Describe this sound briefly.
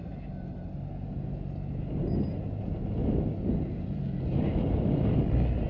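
Jeep Cherokee engine working as the Jeep crawls over rocks, revving up and down in short surges.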